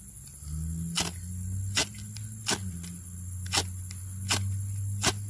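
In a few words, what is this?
ferro rod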